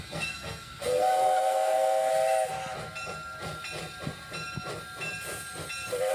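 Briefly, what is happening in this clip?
Steam locomotive working past with a steady rhythm of exhaust chuffs and hiss, its chime whistle sounding long, long, short, long: the grade-crossing signal.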